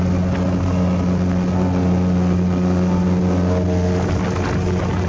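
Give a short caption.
Speedboat engine running steadily as the boat moves across open sea, its pitch shifting slightly a few times, with wind on the microphone.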